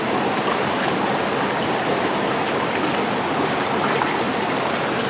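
Small rocky mountain creek flowing: a steady, even rush of water.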